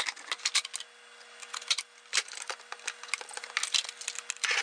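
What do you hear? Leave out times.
Sped-up sound of an iPulse jukebox's white plastic dome shell and speaker panel being handled and taken apart: a fast, dense run of plastic clicks, taps and scrapes, with a faint steady hum underneath.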